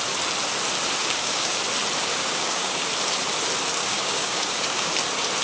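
A steady, even hiss of background noise that sounds like rain.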